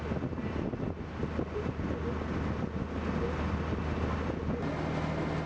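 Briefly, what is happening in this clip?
A boat's engine running steadily, heard from on board.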